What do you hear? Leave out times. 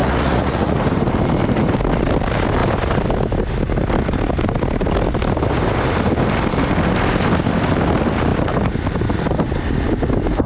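Motorcycle riding along, its engine running steadily under heavy wind noise on the microphone.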